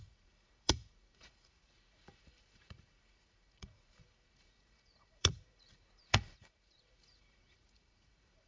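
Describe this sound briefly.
Hatchet chopping wood on a stump.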